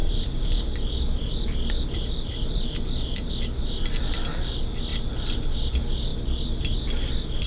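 Steady high chirping of an insect, a few chirps a second, with a few faint sharp clicks of small metal pistol parts being handled, the clearest two near the end.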